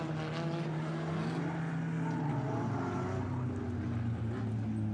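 Several four-cylinder dirt-track stock car engines running together, their pitches steady. One engine drops in pitch about two and a half seconds in, as the field slows under a caution flag.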